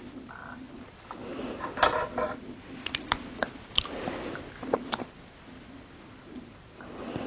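Close-miked eating sounds: chewing a mouthful of tteokbokki (chewy rice cakes in sauce), with several sharp clicks of a wooden spoon on the glass bowl.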